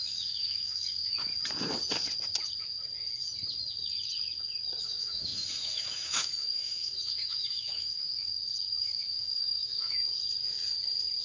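Insects droning steadily at one high pitch, with a few short knocks and rustles from handling, one about one and a half seconds in and one about six seconds in.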